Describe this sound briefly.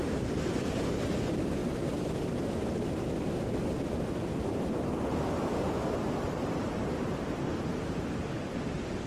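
Large ocean waves breaking and surf churning: a steady rush of water, deepest and strongest in the low end, that swells and eases a few times.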